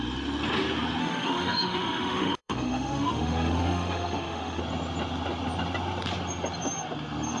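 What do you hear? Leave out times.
Caterpillar D6R XL bulldozer's diesel engine working under load, its pitch rising and falling over and over as the machine pushes earth and roots, with a few knocks along the way.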